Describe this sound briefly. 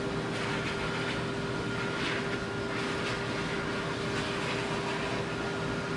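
Forced-air dog dryer blowing a puppy's coat dry through its hose, running steadily with a constant hum and a fainter higher whine over the rush of air.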